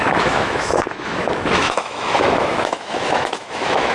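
Fireworks and firecrackers going off: a run of irregular sharp pops and cracks, several close together at times, over a continuous hiss.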